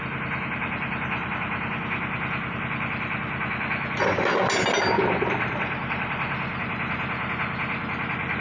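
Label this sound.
metal parts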